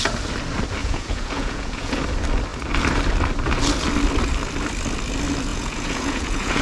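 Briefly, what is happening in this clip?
2021 Santa Cruz 5010 mountain bike ridden along a dirt trail: tyres rolling over dirt and rock, with frequent sharp knocks and rattles from the bike over bumps.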